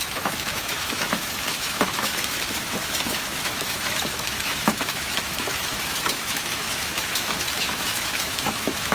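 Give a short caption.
Small hailstones and heavy rain pelting a paved driveway: a dense, steady hiss dotted with many sharp little ticks of hail impacts.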